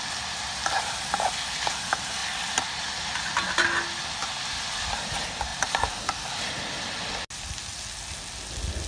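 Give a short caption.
Chopped vegetables frying and sizzling in an aluminium pot on a portable gas stove, a steady hiss throughout.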